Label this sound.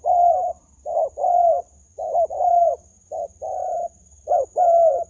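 dove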